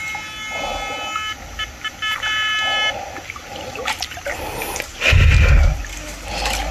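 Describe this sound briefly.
A person wading through a shallow muddy stream, with soft swishes of water.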